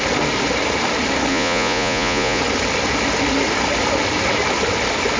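Water rushing and splashing over boulders in a small man-made cascade, a steady, unbroken rush.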